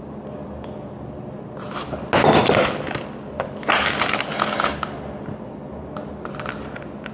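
A paper picture book being handled close to the microphone: a loud knock with rustling of pages about two seconds in, a second rustle of pages about three and a half seconds in, then soft taps and clicks.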